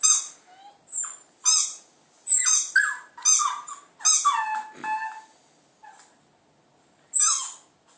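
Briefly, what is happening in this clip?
Dog barks and yips in quick runs of short calls, with a short lull.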